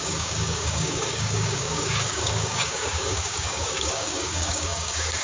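Onions, green chillies and onion leeks frying in hot oil in a pot: a steady soft sizzle with a few faint crackles.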